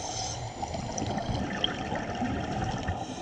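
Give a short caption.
Underwater sound picked up through a GoPro's waterproof dive housing: a steady, muffled rush of water, with bubbling hiss that comes and goes.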